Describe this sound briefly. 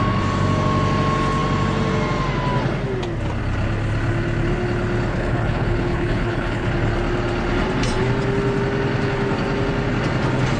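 Landini Powermondial 115 tractor's engine running under load while ploughing, loud from inside the cab.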